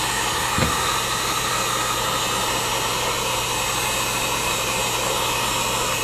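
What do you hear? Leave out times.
Heat gun blowing a steady rush of hot air, warming a 3D print to soften its supports before they are pulled out.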